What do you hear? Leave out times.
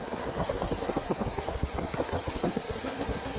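A diesel railcar running along the track, heard from inside the carriage: a steady rumble with many irregular clacks and rattles from the wheels on the rails.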